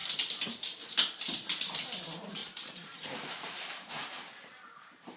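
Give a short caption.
Pugs scuffling over a hat and a sheet of bubble wrap: a dense crackle of plastic crinkling, mixed with short dog whines and snorts.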